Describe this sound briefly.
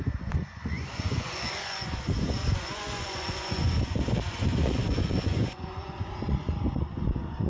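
Blade quadcopter's electric motors and propellers buzzing as it lifts off the grass and hovers low.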